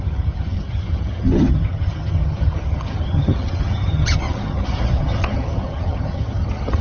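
Plastic squeeze bottle of hot sauce spluttering once as it is squeezed, a short loud burst about one and a half seconds in. A short hiss and a light click follow a few seconds later.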